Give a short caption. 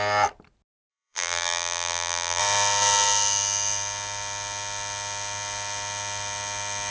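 Electric shaver running with a steady buzz.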